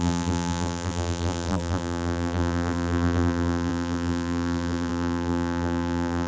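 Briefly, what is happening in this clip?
Motorboat engine running at speed, with wind buffeting the microphone and water rushing past.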